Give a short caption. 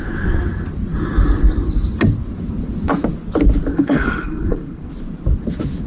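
PVC drain pipe and elbow fittings being handled and pushed together, with plastic rubbing and a few sharp clicks and knocks.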